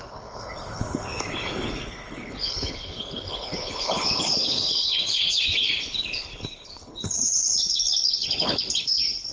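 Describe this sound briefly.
Birdsong.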